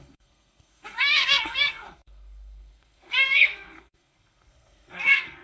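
A short thump just at the start, then a domestic cat meowing three times, about two seconds apart. Each meow is drawn out and wavers up and down in pitch, and the first is the longest.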